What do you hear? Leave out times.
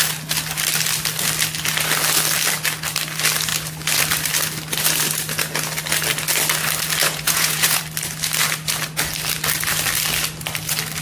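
Parchment paper and a gold foil wrapper crinkling and rustling as they are folded by hand around a grilled sandwich.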